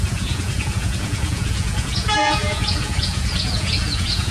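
Diesel locomotive of a passenger train giving one short horn toot about halfway through, over a steady low rumble.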